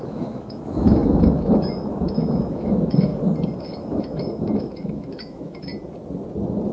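Rolling thunder rumbling in slow swells, louder about a second in, with faint rain.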